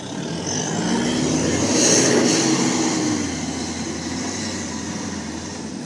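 Off-road vehicle's engine working over rough ground, its pitch rising then falling, loudest about two seconds in before easing off.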